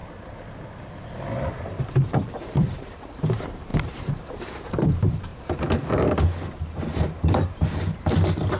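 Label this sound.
fuel can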